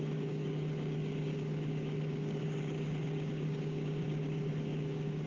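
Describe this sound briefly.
Volvo EC220E excavator's diesel engine running steadily at idle, heard from inside the cab as a constant low hum.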